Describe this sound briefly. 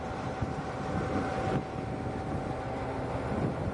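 Komatsu D375A-6 bulldozer's diesel engine running steadily, a constant hum.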